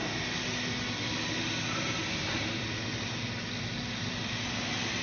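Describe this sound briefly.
Hydraulic plate flip machine running, its pump motors giving a steady hum while the steel tilting arms move, with a few metallic knocks.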